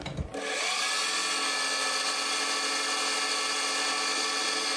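Metal lathe running while a boring bar takes a light cut inside a brass bearing. A steady mechanical whine starts about half a second in, rising briefly in pitch as the machine comes up to speed, then holds steady.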